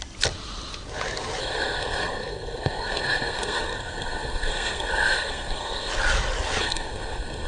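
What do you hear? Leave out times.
Spinning reel being cranked to retrieve a wobbler.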